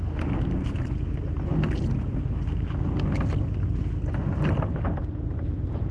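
Wind rumbling on the microphone on a kayak at sea, with irregular small splashes and knocks of water against the hull and gear.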